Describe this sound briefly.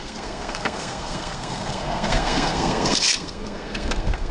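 Wind buffeting the microphone as a steady low rumble.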